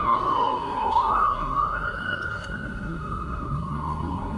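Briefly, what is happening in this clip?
Fire engine siren wailing in long falling and rising sweeps.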